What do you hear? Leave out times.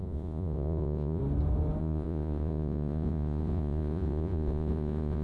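Subaru Crosstrek's flat-four engine sounding through a Borla S-type axle-back exhaust, its note rising in pitch as the car accelerates.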